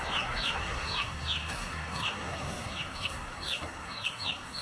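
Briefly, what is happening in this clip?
Young chicken chick peeping: short, high, falling peeps in quick clusters of two to four, coming on and off.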